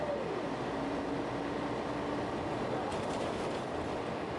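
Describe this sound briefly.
Scania L113CRL bus heard from inside the saloon while under way: the 11-litre six-cylinder diesel runs over steady road and body noise, with whine from the ZF automatic gearbox.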